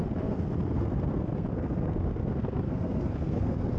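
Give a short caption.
Steady wind buffeting a camera mounted on the outside of a moving car, mixed with tyre and road noise on wet asphalt.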